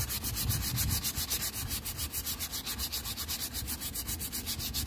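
Sandpaper rubbed by hand along a newly made wooden axe handle, rasping in fast, even back-and-forth strokes.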